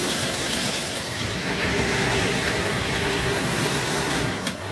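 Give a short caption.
AEG VX8 Silence bagged cylinder vacuum cleaner running on maximum suction while its floor nozzle is pushed back and forth over carpet.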